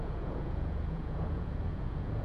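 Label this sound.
road traffic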